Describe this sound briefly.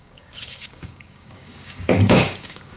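Gloved hands handling a 6.0L Powerstroke fuel injector and its coil bolt on a workbench: a few faint small clicks and rustles.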